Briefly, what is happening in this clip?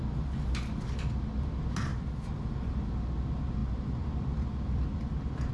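Scattered clicks, taps and light scrapes of hand tools working copper refrigerant pipe, over a steady low hum.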